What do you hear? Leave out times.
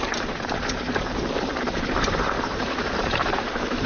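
Mountain bike riding down a rocky trail: wind rushing over the microphone and tyres rolling over loose rocks, with many sharp clicks and rattles from the bike.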